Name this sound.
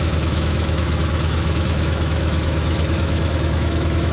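boat engine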